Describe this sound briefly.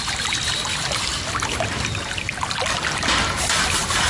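Stainless steel utensils being scrubbed by hand in a large steel basin.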